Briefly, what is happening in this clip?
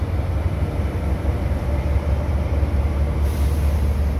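Diesel railcar running through the station, its engine droning steadily and its wheels rolling on the rails.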